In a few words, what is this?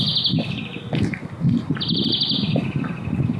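bird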